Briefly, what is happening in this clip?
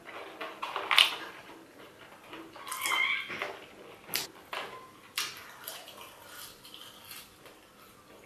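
Close-up eating sounds: chewing and mouth noises with scattered clicks and crunches as McDonald's fries and a crispy chicken burger are eaten, with napkin rustle.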